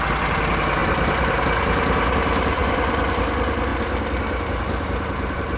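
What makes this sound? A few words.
engine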